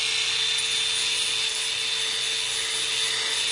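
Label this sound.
angle grinder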